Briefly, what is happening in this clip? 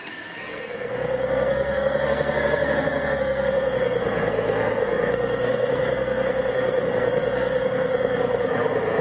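Steady, loud engine-like drone of a running RC construction machine, picked up close by a camera mounted in its cab.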